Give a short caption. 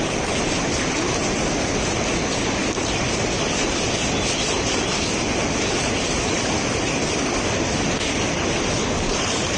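Steady rush of flowing river water.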